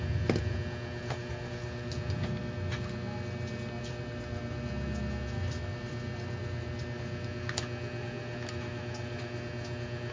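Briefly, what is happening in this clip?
Steady mains hum with a few sharp clicks and taps of a laptop's plastic case and screws being handled as it is opened up.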